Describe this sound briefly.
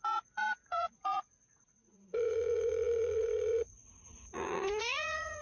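Touch-tone telephone keypad beeps.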